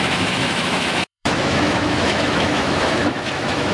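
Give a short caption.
Kue-Ken rock-crushing plant running: crusher, vibrating screen and conveyors in a loud, steady mechanical din with a constant low hum.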